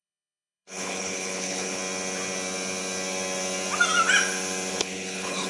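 Steady electrical hum with many overtones, starting about half a second in. A few brief, rising high squeaks come about three seconds later, and a single sharp click follows.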